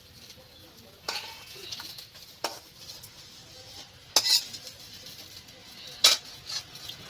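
Metal spatula clinking and scraping against a steel bowl and a pan of fish curry cooking over a wood fire, about five sharp clinks a second or two apart, over a faint sizzle from the pan.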